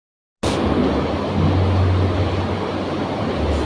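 Steady rumbling background noise with a low hum, cutting in abruptly about half a second in and holding level.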